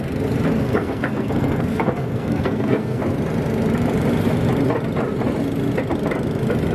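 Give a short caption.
Kato HD512 crawler excavator's diesel engine running steadily under hydraulic load as the bucket presses and smooths wet mud, heard from the operator's seat. Frequent small clicks and knocks come from the machine throughout.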